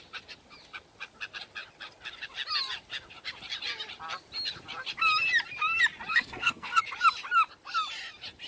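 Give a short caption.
A flock of Canada geese honking, with other birds calling and wings flapping among them.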